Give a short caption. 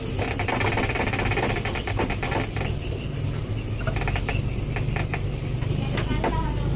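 Metal parts of a Yamaha 15 hp outboard's lower unit clicking under hand work.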